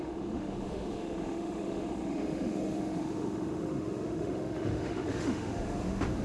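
A small engine runs steadily with a constant hum. From about four and a half seconds in come a few sharp clanks as a long standing-seam steel roofing panel is lifted and flexed.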